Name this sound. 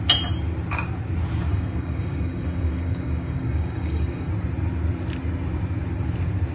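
cooking pot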